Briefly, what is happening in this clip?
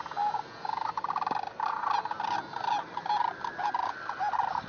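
Electric motor and propeller of a HobbyZone Champ micro RC plane whining in flight, its level rising and falling in quick regular pulses.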